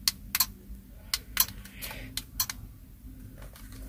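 Small plastic push-buttons on a handheld car dash camera clicking as they are pressed: about six sharp clicks, mostly in quick pairs, over the first two and a half seconds, with a low steady hum underneath.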